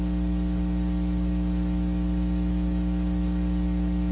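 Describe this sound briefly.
Steady electrical mains hum with a faint hiss and nothing else: the empty soundtrack of a silent film transfer.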